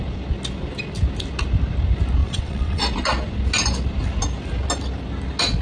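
A metal spoon clinking and scraping against ceramic plates and bowls as food is scooped up, in irregular clinks, a few louder ones around the middle and near the end, over a low steady hum.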